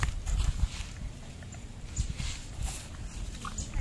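A heifer in a difficult calving shifting about on dry ground and cut grass: irregular scuffs, rustles and thuds from her hooves, over a low rumble.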